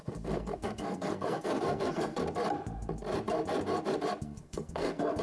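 Hand wood file scraping in quick back-and-forth strokes along an old painted wooden table rail, with a couple of brief pauses. It is rasping off old glue and grime from the joint surfaces so fresh white glue will grip.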